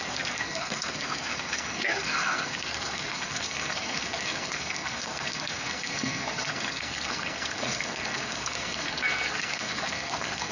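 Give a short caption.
Steady trickle of running water in the background.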